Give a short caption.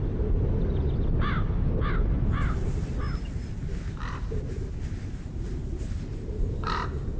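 A bird giving short harsh calls.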